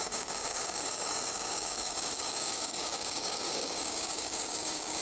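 YesWelder DP200 MIG welder running .035" gasless flux-core wire, the arc sizzling steadily from about a quarter second in as a bead is laid. The voltage is trimmed up 5 over the synergic setting, so the arc is running hotter.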